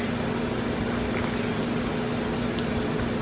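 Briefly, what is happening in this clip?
A steady low hum.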